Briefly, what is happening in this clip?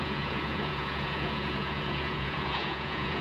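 Concrete mixer truck's diesel engine running steadily, with a constant hiss of a water jet spraying across the mixer drum's hopper.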